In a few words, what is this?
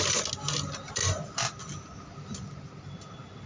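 sewing machine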